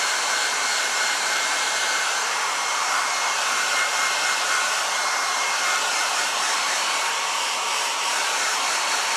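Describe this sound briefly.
Handheld hair dryer running steadily, blowing onto the damp fur of a squirrel mount: an even rushing hiss with a faint steady whine.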